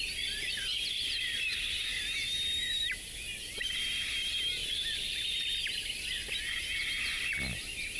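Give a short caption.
A chorus of woodland songbirds, many overlapping chirps and trills, over a steady low rumble and hiss from the outdoor nest-camera microphone.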